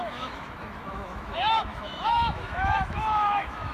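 Distant shouted calls from people on a soccer field, several short shouts about halfway through and near the end, with a low rumble underneath.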